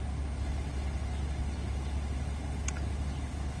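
A car engine idling steadily, a low even hum, with one faint click about three seconds in.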